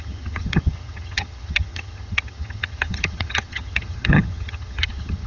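Footsteps on gravel and handling knocks from a hand-held camera: scattered irregular clicks, with a louder, deeper knock about four seconds in.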